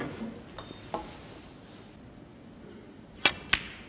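Snooker shot: two sharp clicks of cue and balls about a third of a second apart near the end, with fainter clicks earlier.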